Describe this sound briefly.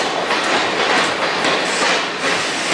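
Amtrak passenger cars rolling along the platform track, their wheels clicking over the rail joints under a steady rumble.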